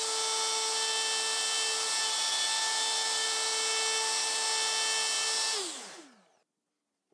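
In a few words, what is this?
router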